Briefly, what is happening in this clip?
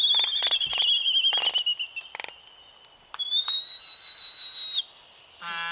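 Laysan albatross pair in courtship dance.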